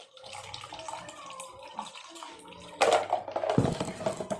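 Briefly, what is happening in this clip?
A drink poured from a plastic pitcher into a paper cup.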